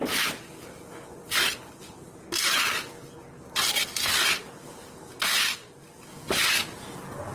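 Hands mixing dry breadcrumbs and flour in a large metal pan: the crumbs rustle and sift in short bursts, about six of them, each as a handful is scooped and let fall.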